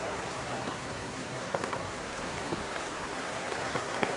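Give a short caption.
Steady rain with a few sharper drop ticks.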